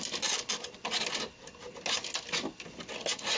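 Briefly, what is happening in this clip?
Clear plastic bag crinkling and rustling in irregular bursts as a figure wrapped in it is lifted and worked out of a cardboard box.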